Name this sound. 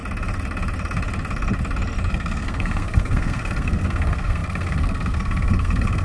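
tractor engine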